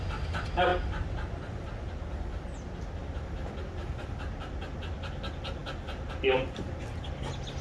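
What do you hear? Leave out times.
A dog panting in a quick, even rhythm while it sits in front of its handler.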